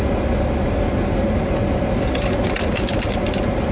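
Steady low rumble of a car's engine and road noise heard inside the cabin while driving. From about halfway through there is a run of small, irregular clicks.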